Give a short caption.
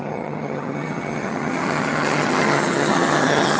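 Jet airliner flying low overhead.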